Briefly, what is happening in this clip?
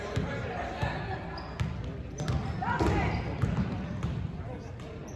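A basketball being dribbled on a hardwood gym floor, with sneakers squeaking now and then and voices calling out, all echoing in the gym.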